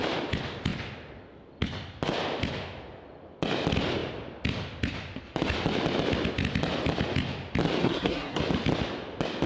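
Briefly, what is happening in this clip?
Consumer aerial fireworks going off.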